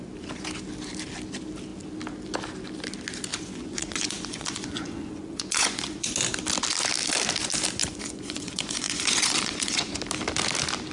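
Foil wrapper of a Panini Select baseball card pack being torn open and crinkled. It runs loud and crackling from about five and a half seconds in for some five seconds. Before that there are only faint clicks of cards being handled.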